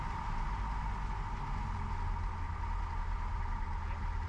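Light single-engine aircraft's piston engine idling just after start, heard inside the cockpit as a steady engine drone with propeller noise; the engine note settles about one and a half seconds in.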